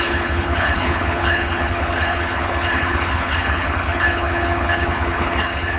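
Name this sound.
diesel locomotive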